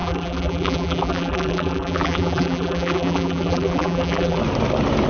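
Mountain bike tyres rolling over a gravel trail: a steady crunching hiss dotted with many small ticks of gravel under the tyres.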